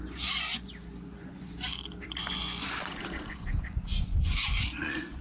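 Grease gun with a LockNLube coupler head pumping grease into a hydraulic cylinder's grease fitting. There are a few separate strokes, a sharp click a little past two and a half seconds in, and low thumps near the end.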